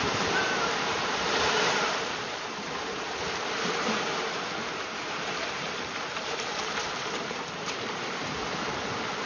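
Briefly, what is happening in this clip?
Sea waves breaking and washing up a beach.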